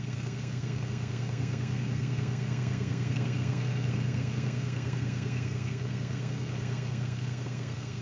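Truck engine running steadily, a low, even drone that swells slightly midway.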